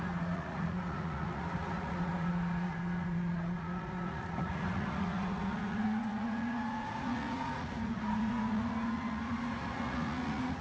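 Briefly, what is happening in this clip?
A Peugeot 106's four-cylinder engine driven hard on a time-attack lap, heard from inside the cabin. The revs climb slowly and drop back again and again as the gears change.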